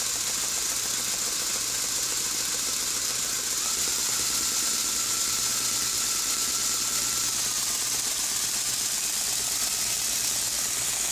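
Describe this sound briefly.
Plastic K'nex model inline four-cylinder DOHC engine spun by an electric drill: a fast, continuous clatter of its valves and cams over the drill's steady whir, sounding like a car engine just started up cold.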